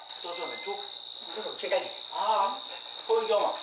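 Crickets trilling steadily as a continuous high-pitched drone, with brief low voices underneath.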